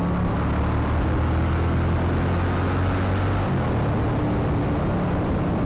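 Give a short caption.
Motorcycle V-twin engine running at road speed under heavy wind rush on the microphone, its note stepping up and down several times with throttle and gear changes.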